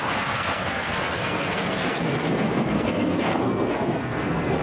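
Loud jet noise from a Blue Angels F/A-18 Hornet's twin jet engines as it flies low past with its landing gear down. The pitch of the roar falls as it goes by.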